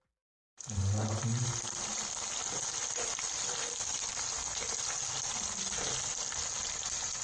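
Olive oil frying and spluttering around small red onions and a henna and curry leaf paste in a pan, a steady sizzle with frequent sharp pops, starting about half a second in. The spluttering marks the stage at which the flame is turned down.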